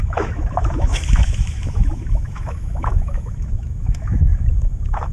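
Wind buffeting the microphone on an open boat, a steady low rumble, with a few light clicks and a brief hiss about half a second in. A single sharp knock on the boat comes about four seconds in and is the loudest sound.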